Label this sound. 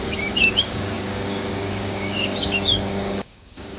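birds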